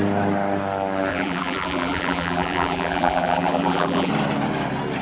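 Propeller-driven aircraft flying past low, its engine drone slowly falling in pitch as it passes.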